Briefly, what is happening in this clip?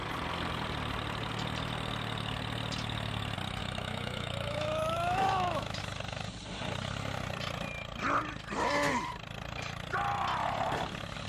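A tractor engine running with a steady, low rumble.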